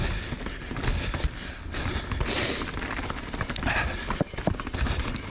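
2021 Evil Insurgent MX full-suspension mountain bike rolling down a rocky dirt singletrack. The tyres rumble over dirt and rock, the bike clatters with many short knocks, and there is a low rumble of wind on the camera.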